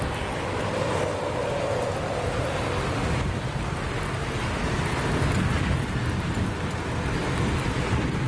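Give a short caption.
Steady outdoor noise of rain and nearby road traffic, with a low hum underneath.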